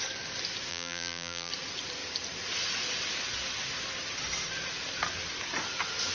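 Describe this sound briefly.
Blended garlic and shallots sizzling as they fry in hot oil, stirred with a wooden spatula that adds scattered scrapes and taps against the pan.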